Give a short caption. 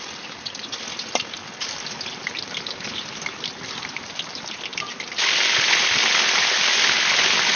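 Marinated stingray pieces frying in hot oil in a kadai: a steady sizzle with scattered crackling pops.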